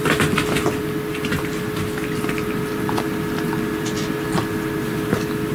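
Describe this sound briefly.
A kitten and a Welsh corgi playing.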